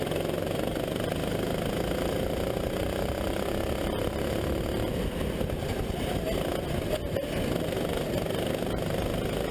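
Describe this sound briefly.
Onboard sound of a rental go-kart's engine at racing speed, its revs rising and falling repeatedly as it accelerates and lifts.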